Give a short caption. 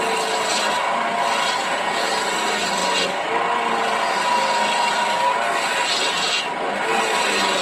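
Electric wood lathe spinning a teak table leg, with a steady rubbing, scraping noise as a hand-held tool works the left end of the turning wood, over the hum of the lathe's motor.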